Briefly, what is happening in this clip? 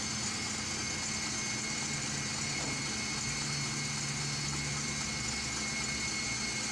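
Electric stand mixer running steadily at full speed, whipping egg yolks and whole eggs into a foam, with an even motor hum and whir.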